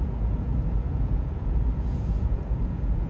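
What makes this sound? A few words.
car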